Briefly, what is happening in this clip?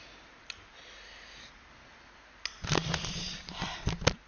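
A woman sniffing and blowing her nose into a tissue.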